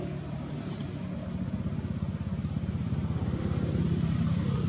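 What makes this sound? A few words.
vehicle engine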